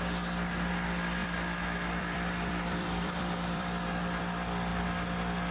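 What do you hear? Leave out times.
Animal-feed pellet mill running steadily with a constant machine hum while pressing feed into pellets.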